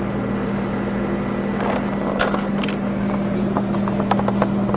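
Handling noise from a webcam being moved and turned, over a steady low hum: one sharp knock about two and a half seconds in, then a run of light clicks and taps near the end.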